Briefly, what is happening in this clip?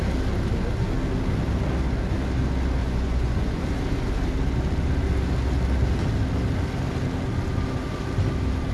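Heavy rain pelting a car's roof and windshield, heard from inside the cabin over the steady low rumble of the car driving on a wet road.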